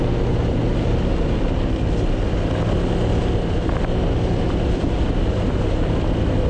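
Snowmobile engine running at a steady speed while riding, a loud, even drone.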